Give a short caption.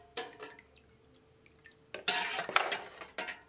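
Metal spoon clinking and scraping against an aluminium pot while boiled cow leg pieces are lifted out of broth.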